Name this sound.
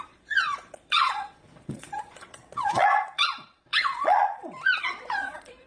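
puppy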